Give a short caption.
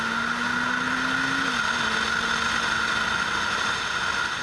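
Suzuki Bandit 600S's inline-four engine pulling hard and easing off again as the bike is ridden round a race track. Its pitch rises and falls several times.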